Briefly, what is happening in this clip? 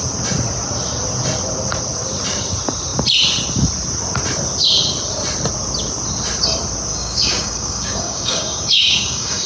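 House sparrows chirping: about a dozen short, falling chirps at irregular intervals, over a steady high-pitched insect chorus.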